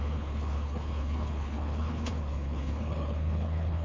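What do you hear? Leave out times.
Tractor diesel engine running steadily, heard from inside the cab as a low drone.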